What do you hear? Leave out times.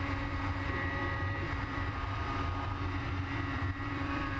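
Polaris 800 RMK snowmobile's two-stroke engine running hard under load while climbing a steep snow slope, heard from on board over a steady low rumble.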